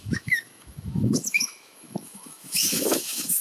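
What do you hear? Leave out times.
Long-tailed macaques scuffling through dry leaves and earth, with several short, high, wavering squeaks. The rustling comes in bouts.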